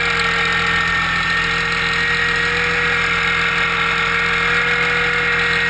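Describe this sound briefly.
A trawler's diesel engine running steadily under load as the boat tows its nets, with a constant mechanical whine and water rushing along the hull.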